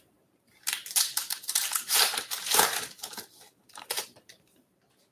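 Foil wrapper of a Stadium Club Chrome baseball card pack crinkling as it is torn open by hand, for about two and a half seconds from a second in, with a shorter crinkle near the end.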